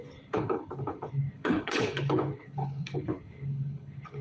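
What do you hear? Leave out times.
A gas stove burner being lit: a string of irregular sharp clicks and knocks from the knob and igniter, with some clatter at the stove.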